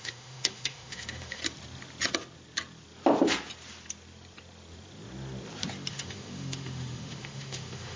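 Small metal distributor parts (breaker points, screws, a washer) clicking and tapping as they are handled and worked loose with hand tools, irregularly, with one louder, duller knock about three seconds in, over a low steady hum.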